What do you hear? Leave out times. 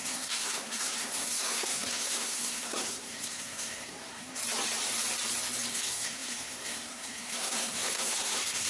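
Upright vacuum cleaner running over carpet, its motor humming steadily while small hard bits of debris crunch, click and rattle as they are sucked up through the nozzle and hose. The crackling swells and fades with each push and pull of the vacuum.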